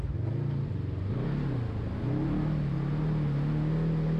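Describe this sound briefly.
Side-by-side buggy (UTV) engine running under load on the onboard microphone, its pitch rising and falling over and over as the throttle is worked through mud and water, with clattering from the vehicle body.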